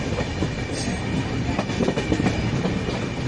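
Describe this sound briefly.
Passenger train rolling through the station, its wheels clattering steadily over rail joints with a continuous rumble.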